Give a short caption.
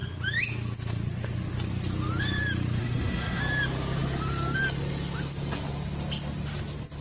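Infant macaque crying.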